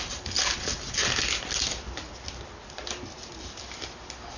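Baseball card pack wrapper being torn open and crinkled by hand. The crackling is loudest in the first two seconds, then gives way to softer rustling and small ticks as the wrapper is peeled back and the cards are handled.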